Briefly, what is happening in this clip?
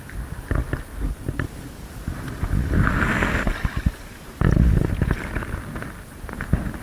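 Stand-up paddle strokes on a lake: water swishing and sloshing around the paddle blade, with scattered knocks and clicks from the paddle.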